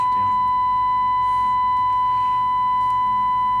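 A steady, high, beep-like test tone from an audio generator, carried as AM modulation on a Cobra 29 NW Classic CB radio's transmission and heard through a monitoring receiver. The modulation is being set and holds at about 100% at a low input level.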